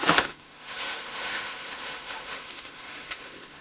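Plastic packaging of an iPod case three-pack crinkling as it is handled, with two sharp crackles at the start, softer rustling after, and a single click near the end.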